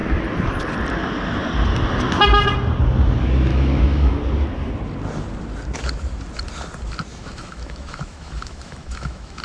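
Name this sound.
car horn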